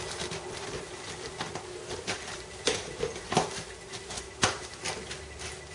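Kittens scampering and pawing at pee pads and bedding: scattered rustling and scrabbling, with a few sharper knocks, the loudest about three and a half and four and a half seconds in.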